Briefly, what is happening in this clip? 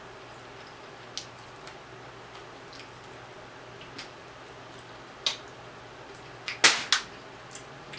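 Chewing rotisserie chicken and sucking meat off the bone: scattered wet mouth clicks and lip smacks.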